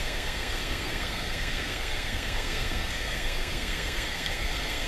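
Steady rush of a mountain stream's flowing water.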